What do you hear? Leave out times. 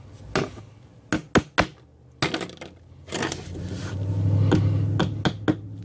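Metal pliers and a crimping tool knocking and clicking against plastic Anderson Powerpole connector housings as they are forced to lock together. The sound is a series of sharp, irregular taps.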